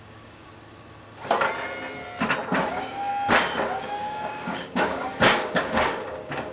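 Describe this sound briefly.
Fisher Minute Mount snowplow's electric-hydraulic pump running in several short bursts as the blade is angled and swung back, each whine rising in pitch as it starts, with sharp clicks between bursts.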